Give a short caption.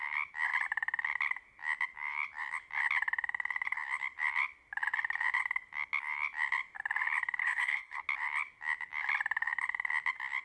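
A chorus of Pacific chorus frogs (Pacific tree frogs): many males calling at once in runs of short, rapid, overlapping croaks. This is their spring mating chorus, by which the males attract females.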